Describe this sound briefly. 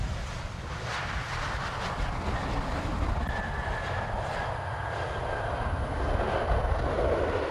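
Jet airliner's engines passing.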